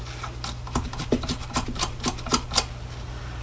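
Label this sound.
metal parts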